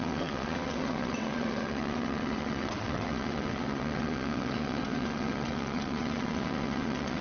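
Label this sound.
garbage truck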